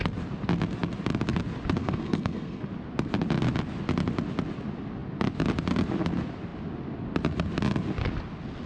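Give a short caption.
Fireworks display: a rapid barrage of shell bursts and bangs.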